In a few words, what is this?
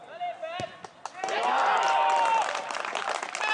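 football players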